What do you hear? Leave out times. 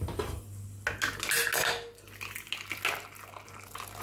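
Cooked mussels and their cooking liquid poured from a stainless steel pot into a glass bowl: liquid splashing and shells clinking against each other and the glass. A few scattered clinks come first.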